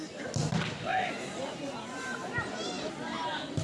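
A football being kicked on a grass pitch: two sharp thuds in quick succession about half a second in and another near the end, with spectators shouting.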